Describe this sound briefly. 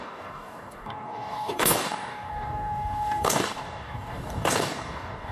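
Rifle gunfire in live-fire drills.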